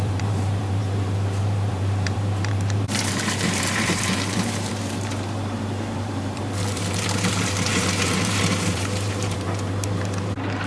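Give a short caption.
Philips TopTwin twin-tub washing machine on a boil wash: a steady low electrical hum under the sound of churning, bubbling hot water as the heated wash solution is forced up the agitator and sprayed over the towels.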